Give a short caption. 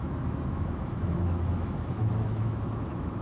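Car driving, heard from inside the cabin: a continuous low rumble of road and engine noise that swells and eases a little.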